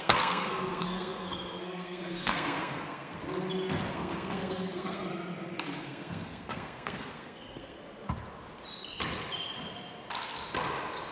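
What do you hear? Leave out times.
Gaelic handball rally in a 40x20 court: the hard rubber ball smacks off the walls and floor again and again at irregular intervals, with short high squeaks of players' shoes on the wooden floor.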